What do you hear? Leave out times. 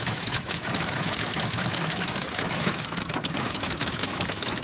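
Hail and heavy rain pelting a car's roof and windscreen, heard from inside the cabin: a loud, dense, unbroken clatter of countless small impacts.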